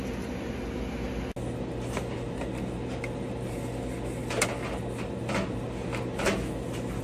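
A steady low machine hum, with light clicks and scraping from about halfway through as plastic water-line tubing is pushed along the floor under a stainless-steel counter.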